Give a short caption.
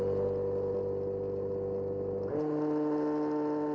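Brushless DC motor spinning a 3D-printed centrifugal water pump. A rushing noise comes first.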